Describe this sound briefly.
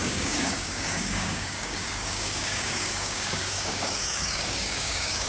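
Self-serve car wash pressure wand spraying water onto a car's body: a steady, loud hiss of high-pressure spray.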